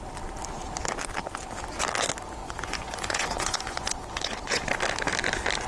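Clear plastic food packaging crinkling with irregular crackles as it is cut open with a knife and pulled apart.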